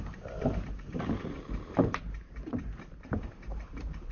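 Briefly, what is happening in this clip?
Fat bike rolling along a wooden boardwalk: irregular knocks and clatter as the tyres run over the planks, some of which shift under the wheels, over a steady low rumble.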